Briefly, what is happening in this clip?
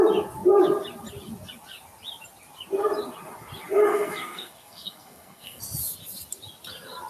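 A dove cooing: four short low coos.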